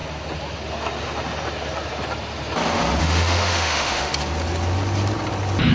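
Off-road 4x4 engines running under load in mud and water, the pitch rising and falling with the throttle. The sound gets louder in abrupt steps, about two and a half seconds in and again near the end, where a louder engine takes over.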